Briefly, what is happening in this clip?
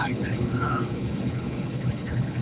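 Vehicle engine and road noise heard from inside the cab while driving on a wet road, a steady low drone.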